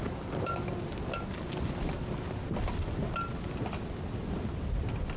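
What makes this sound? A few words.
footsteps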